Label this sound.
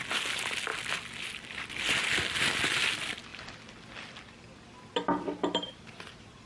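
teacups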